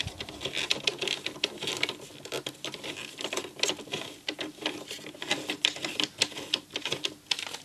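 Denon DCD-F100 CD drive mechanism and its plastic disc tray handled and pushed by hand: a run of irregular plastic clicks and light rattles.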